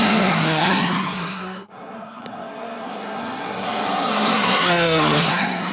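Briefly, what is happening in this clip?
Giant-scale RC Hawker Tempest's Moki 250 cc radial engine in flight, making four fly-by passes.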